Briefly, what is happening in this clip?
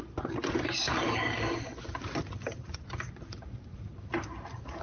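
LEGO pneumatic parts being handled: light plastic clicks as tubing is pushed onto a pneumatic cylinder.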